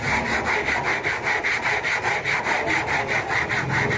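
Hand sanding of body filler on a van's steel body panel: sandpaper rubbed back and forth in quick, even strokes, about five a second.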